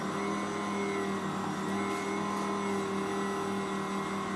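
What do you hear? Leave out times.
Ankarsrum 6230 stand mixer's motor running steadily under load as it turns the bowl and kneads a stiff bread dough, a constant hum with a slight waver.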